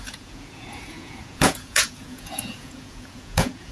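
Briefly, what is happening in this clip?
Pages of a large hardcover illustrated book being turned by hand: scattered sharp paper flicks and snaps.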